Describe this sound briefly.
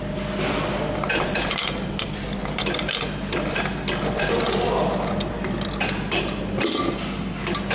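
Metallic clinks and clicks from engine parts being handled and fitted on an assembly line, over a steady factory hum.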